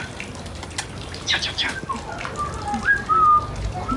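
Short whistled notes, each rising and then held briefly, repeated several times in the second half, after two clusters of quick, sharp, falling bird chirps, one at the start and one about one and a half seconds in.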